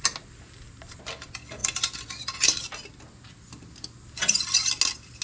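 Metal intercooler pipe and hose clamps clinking and rattling as the pipe is worked into a coupler at the turbocharger. Scattered sharp clinks, busiest around one and a half seconds in and again around four and a half seconds in.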